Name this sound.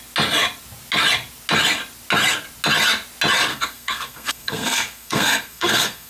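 file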